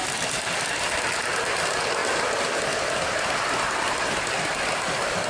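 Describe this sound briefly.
Märklin gauge 1 (1:32) model freight wagons rolling past on metal track: a steady rolling rattle of the wheels with rapid clicking as they run over the rail joints.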